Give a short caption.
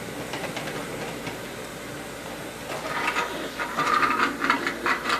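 HO-scale model train running on the layout's track.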